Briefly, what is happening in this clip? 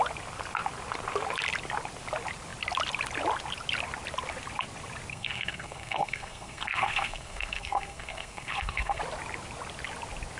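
Water lapping and splashing in short, irregular slaps.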